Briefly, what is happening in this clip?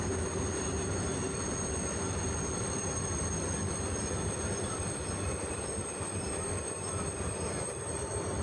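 A TGV high-speed train rolling past.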